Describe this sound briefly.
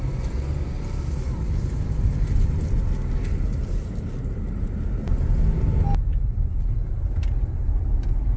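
Road noise inside a moving 2014 Honda CR-V's cabin, a steady low rumble.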